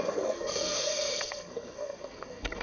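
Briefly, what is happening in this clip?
Scuba diver breathing through a regulator underwater.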